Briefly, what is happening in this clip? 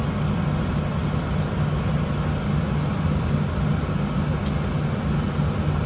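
Steady cabin drone inside an airliner cockpit during taxi: engines idling and air systems running, a constant low hum under an even rush with no change.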